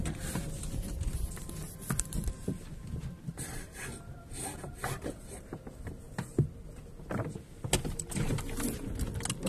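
Wind buffeting the microphone and water moving along the hull of a sailing yacht underway, with scattered clicks and knocks from the deck and rigging.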